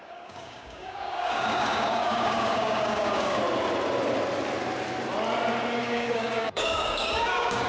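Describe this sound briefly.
Spectators in a volleyball hall: clapping, cheering and voices, with sharp repeated claps or thumps, in several loud stretches with quieter dips between them.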